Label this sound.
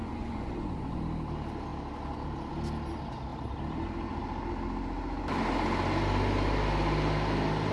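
tractor engine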